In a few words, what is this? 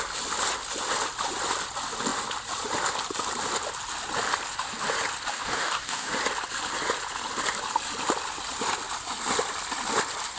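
water splashing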